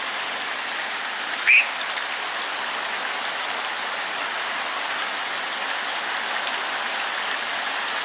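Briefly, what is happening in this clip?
Steady rush of a stream.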